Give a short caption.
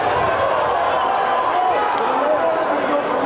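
Crowd in a gym shouting and talking over a live basketball game, with a basketball dribbled on the hardwood court, echoing in a large hall.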